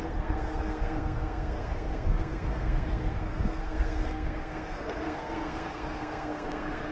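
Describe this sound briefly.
Electric mountain bike's motor whining steadily under pedal assist over a low rumble of wind and tyres.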